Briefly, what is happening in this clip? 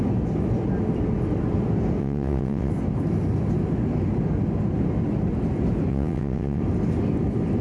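Steady cabin noise inside an Airbus A320 on approach: a low, even rush of jet engines and airflow heard through the fuselage, with a faint steady hum.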